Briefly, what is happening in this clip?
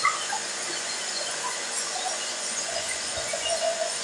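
A soap extruder running steadily: its electric motor and screw hum with a constant hiss, and short squeaks come and go.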